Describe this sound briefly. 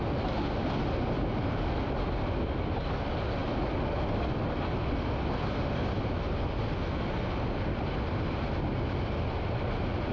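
Bangladesh Railway passenger train running, heard from inside the carriage: the steady noise of the wheels on the track and the coach moving.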